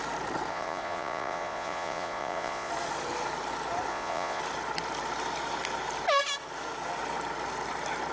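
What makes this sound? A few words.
air horn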